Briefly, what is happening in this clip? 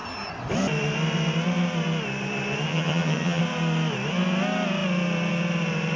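Quadcopter drone's electric motors and propellers whining.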